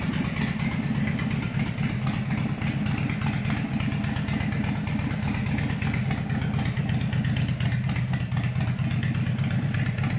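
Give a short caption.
Harley-Davidson Sportster Seventy-Two's air-cooled V-twin engine idling steadily through chrome drag pipes with slash-cut tips.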